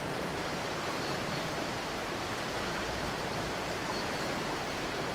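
Steady outdoor ambience: an even rushing hiss, with a low rumble swelling briefly in the middle and a few faint high chirps.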